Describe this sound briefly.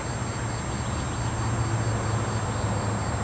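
Steady outdoor ambience by a pond.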